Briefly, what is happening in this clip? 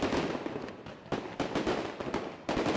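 Fireworks display: aerial shells bursting in a rapid, dense run of bangs and crackles.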